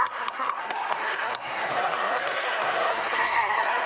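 A basketball being dribbled quickly on a hardwood gym floor, about eight bounces in the first second and a half, then stopping. Spectator voices carry on underneath.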